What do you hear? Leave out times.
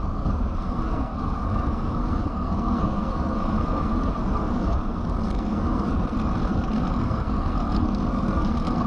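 Wind buffeting the microphone of a bike-mounted camera moving at road-cycling speed, with tyre and road noise underneath: a loud, steady rush.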